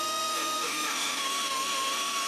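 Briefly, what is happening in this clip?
Small electric power tool motor whining.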